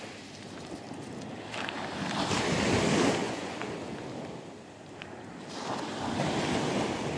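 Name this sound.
ocean waves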